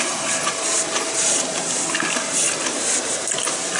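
A thin white wrapping handled close to the microphone while eating, giving irregular rustling and crinkling bursts. A faint steady hum sits underneath.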